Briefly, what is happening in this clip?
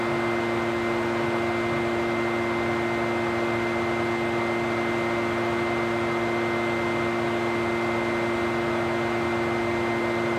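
Echo backpack leaf blower's two-stroke engine and fan running at a steady speed: an even rushing drone with a steady high whine over it.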